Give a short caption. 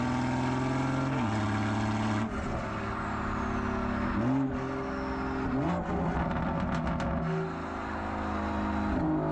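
Exhaust of a BMW 340i's turbocharged B58 inline-six with a catless downpipe, valves open, pulling at light to medium throttle: the note climbs in pitch through each gear and drops at several upshifts. A few bursts of crackling burbles come when the throttle is lifted.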